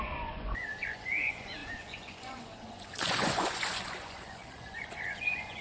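A single loud splash at the lake surface about three seconds in, lasting under a second, with small birds chirping before and after it.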